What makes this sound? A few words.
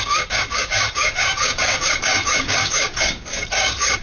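hacksaw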